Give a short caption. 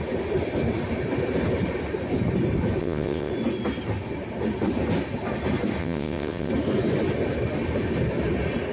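Passenger train running, heard from inside the carriage: a steady rumble with the wheels clacking over the rail joints.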